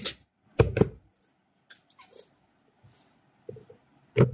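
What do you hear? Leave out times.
Packing tape pulled off a handheld tape dispenser and torn, sealing a cardboard box: a few loud, sudden rips.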